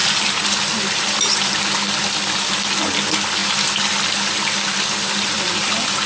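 Thick, reduced chicken roast gravy bubbling and sizzling in a pan over low-medium heat, with a few small ticks and a steady low hum beneath.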